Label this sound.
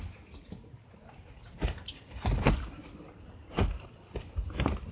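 kitten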